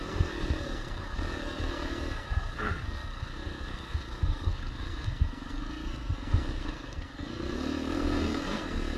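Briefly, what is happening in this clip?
Dirt bike engine revving up and down as the bike is ridden hard over a rough, leaf-covered woods trail, with dense low knocks and buffeting from bumps and wind on the onboard camera's microphone.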